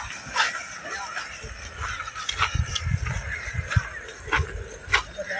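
A pair of bullocks hauling a heavy stone block across a field: scattered clicks and knocks with patches of low rumbling as the stone is dragged, and a short call near the end.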